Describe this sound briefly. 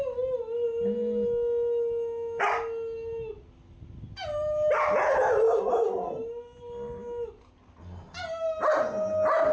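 Two German Shepherds howling, with a woman howling along: long drawn-out howls that sag slightly in pitch, in three bouts.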